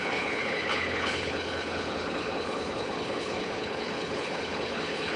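Whine of a radio-controlled truck's electric drive, falling slowly in pitch over the first few seconds as it slows, over a steady hiss of machinery in the hall, with a few light clicks.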